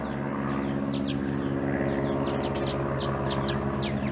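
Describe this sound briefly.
Short, high bird chirps, several in quick runs, over a louder steady low drone that holds one even pitch and slowly grows louder.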